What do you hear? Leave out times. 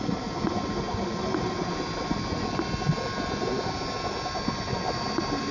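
Muffled underwater sound through a submerged camera in a pool: low rumbling with scattered clicks and knocks. Faint steady whines come from the RC model submarine's electric drive running.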